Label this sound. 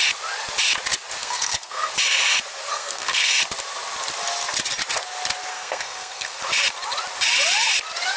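gas torch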